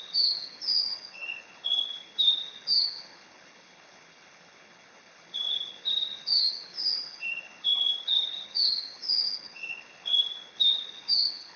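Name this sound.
seedeater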